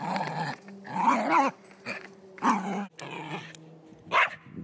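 Silky terrier barking and growling in a string of short outbursts while playing with a ball, with one sharp, loud bark near the end.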